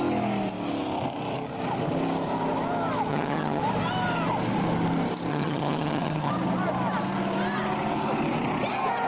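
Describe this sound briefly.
Several full-size pickup trucks racing around an asphalt track, their V8 engines revving loudly, with overlapping engine notes that climb and fall in pitch as the trucks accelerate and pass.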